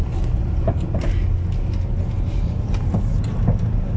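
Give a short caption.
Car driving, heard from inside the cabin.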